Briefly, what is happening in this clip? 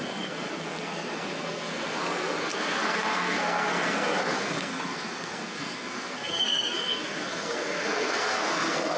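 Passing road traffic.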